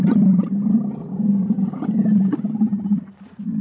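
Camel giving one long, low, rough groan with a rapid rattle in it, wavering in loudness and fading out at the end.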